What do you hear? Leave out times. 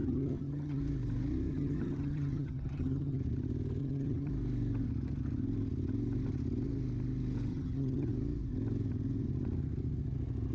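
KTM 1090 Adventure R's V-twin engine running under load on a loose, rocky dirt track, revs rising and falling, with rocks clattering.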